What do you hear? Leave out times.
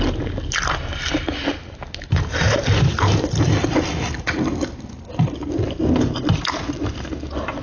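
Close-miked eating by hand: chewing and wet mouth sounds, with sharp crunches of fried papad and fingers scraping a steel plate.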